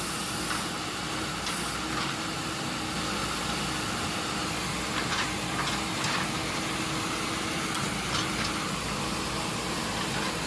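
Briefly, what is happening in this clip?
JCB backhoe loader's diesel engine running steadily under load as the backhoe digs in wet mud, with a few short knocks from the arm and bucket.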